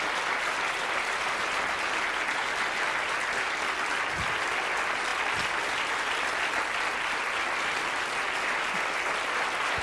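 A large audience applauding with steady, sustained clapping.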